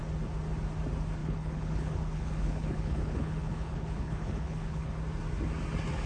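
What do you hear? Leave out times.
Maserati GranTurismo's V8 cruising at steady highway speed, heard from inside the cabin: a steady low engine drone under road and tyre noise.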